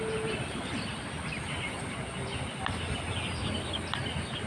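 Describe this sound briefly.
Silicone pop-it fidget toy bubbles pressed in by a finger.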